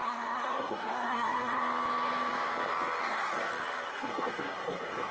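Steady outdoor background noise, with a faint steady hum through the first half.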